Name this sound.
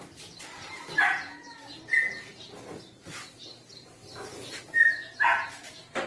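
dog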